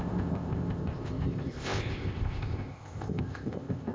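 Wind buffeting the microphone: an uneven low rumble, with a brief hiss about two seconds in.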